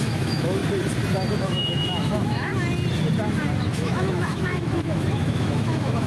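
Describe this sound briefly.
Busy city street ambience: a steady low rumble of traffic under the voices of people talking around.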